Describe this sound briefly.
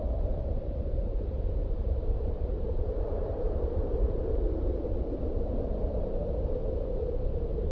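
Deep, continuous rumble under a howling, wind-like tone that slowly wavers up and down in pitch.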